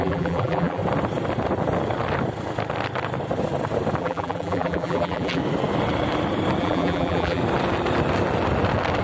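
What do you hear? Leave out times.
Heavy wind buffeting the microphone of a moving motorcycle, with the bike's engine running steadily underneath.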